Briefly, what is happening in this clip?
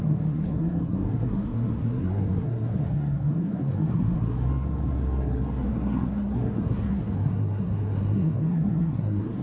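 Jet ski engine running steadily, its pitch shifting up and down a little several times as the throttle changes, with wind and water noise over it.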